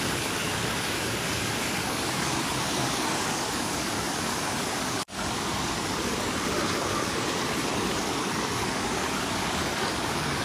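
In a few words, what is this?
water cascade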